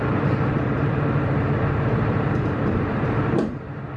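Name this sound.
machine hum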